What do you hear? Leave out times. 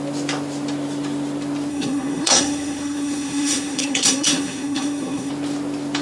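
Screwdriver driving a screw into a steel cradle-frame tube: light metal ticks and clicks, with a few louder metal knocks, over a steady low hum.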